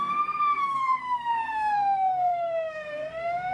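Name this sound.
siren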